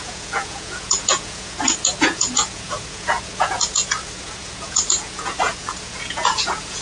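Computer mouse clicking: irregular light clicks, with sharper paired press-and-release clicks about once a second.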